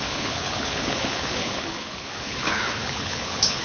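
Somas pastries deep-frying in hot oil in a pan, giving a steady sizzle. There is one sharp click near the end.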